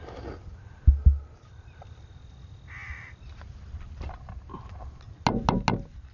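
A crow cawing twice, about three seconds apart. Two dull thumps come just after a second in, and near the end there is a quick run of sharp clinks and knocks as a serving spoon drops biryani onto a clay plate.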